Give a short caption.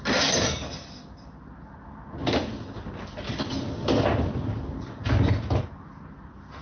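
Dishes and utensils being loaded into a Whirlpool dishwasher's racks: irregular clicks, knocks and clatters of plastic, crockery and metal against the wire racks.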